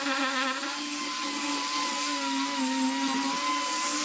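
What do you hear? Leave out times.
Electric angle grinder fitted with a sanding disc, running with a steady high whine as it sands a pine tabletop.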